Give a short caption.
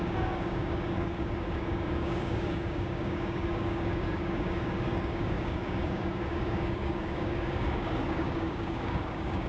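Brush Type 2 / Class 31 diesel locomotive's English Electric 12SVT V12 engine running, a heavy continuous engine sound.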